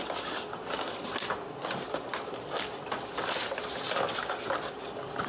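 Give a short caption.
Irregular crinkling and rustling of snack packaging and a paper insert being handled, with scattered light clicks and taps.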